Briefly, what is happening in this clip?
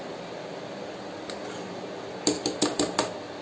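Metal spoon clinking against the rim of an aluminium pot and a bowl while citric acid water is spooned into hot milk to curdle it.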